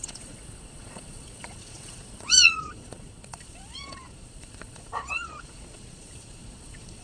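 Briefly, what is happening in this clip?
Young kittens mewing while wading in a shallow plastic-lined pool of water.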